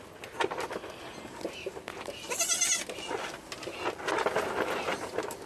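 A young goat kid gives a short, high, quavering bleat about two and a half seconds in while a bottle nipple is held in its mouth, before it has latched on.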